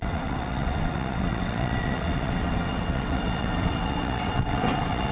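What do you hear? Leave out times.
Alstom Citadis 302 tram running past close by.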